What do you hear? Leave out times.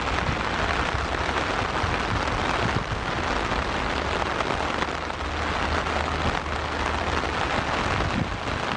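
Heavy rain falling steadily.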